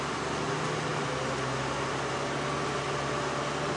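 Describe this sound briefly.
City bus running, heard from inside the cabin.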